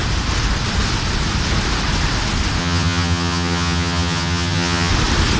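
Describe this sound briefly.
Steady rushing noise aboard a moving motorboat: water spray churning past the hull and wind on the microphone.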